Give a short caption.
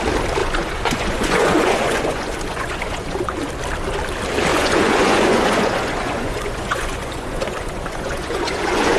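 Small sea waves lapping and washing against the waterfront.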